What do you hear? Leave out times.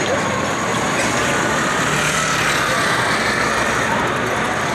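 Busy city street ambience: a steady wash of traffic noise mixed with the indistinct chatter of many people, with no single voice standing out.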